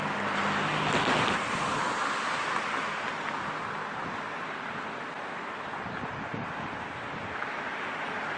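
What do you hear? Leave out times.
Outdoor street ambience: wind on the microphone and passing road traffic, rising and falling in several swells.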